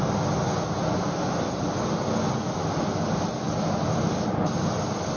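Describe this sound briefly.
Gravity-feed paint spray gun hissing steadily as it sprays paint, over a steady low hum.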